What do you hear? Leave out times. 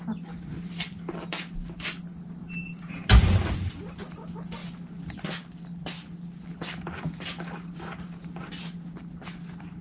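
Chickens pecking and scratching at feed in a coop: a run of short, sharp taps.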